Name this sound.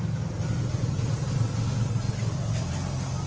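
engine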